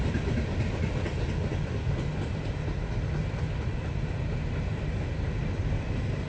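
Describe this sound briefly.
Empty coal hopper cars rolling past on the rails: a steady low rumble of wheels on track with some clickety-clack.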